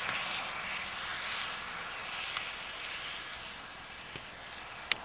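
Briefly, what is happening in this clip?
A fixed-wing aircraft passing over.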